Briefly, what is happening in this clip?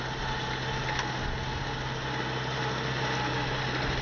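Single-cylinder diesel engines of two-wheel walking tractors chugging with a fast, even beat as they pull loaded trailers.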